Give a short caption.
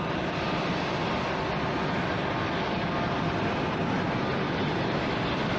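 Jet engines of a Philippine Airlines Airbus A321 airliner running at a steady level, heard as a constant, even rush of noise.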